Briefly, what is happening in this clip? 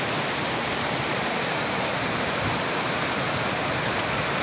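Waterfall: a steady rush of falling water.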